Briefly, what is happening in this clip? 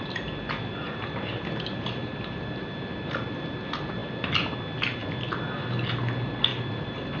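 A person eating rice and curry by hand: chewing and wet mouth sounds.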